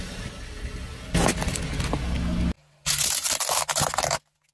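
Car tyre rolling over a plastic lighter and a cigarette pack on asphalt: a sharp crack about one and a half seconds in, then a dense burst of loud crunching and crackling about three seconds in that cuts off abruptly.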